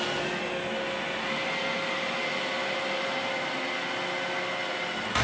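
iRobot Roomba i3 robot vacuum running: a steady whirring whine from its vacuum motor and brushes. A brief thump about five seconds in.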